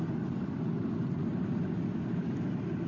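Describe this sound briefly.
Boat engine running steadily at constant speed during a water crossing.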